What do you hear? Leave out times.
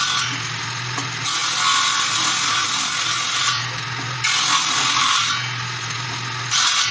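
Table saw motor running with a steady hum while a wooden batten is ripped lengthwise along the fence. The cutting noise swells and eases again several times as the board is pushed through the blade.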